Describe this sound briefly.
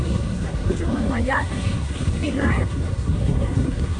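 Wind noise on the microphone with a steady low rumble aboard a moving boat on a lake.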